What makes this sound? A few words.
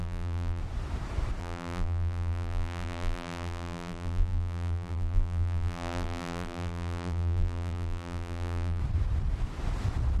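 ocean waves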